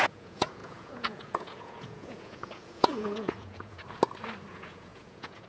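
Tennis rally on a clay court: sharp racket-on-ball strikes at irregular intervals, with a player's short grunt on the stroke about three seconds in. Crowd noise cuts off abruptly at the start.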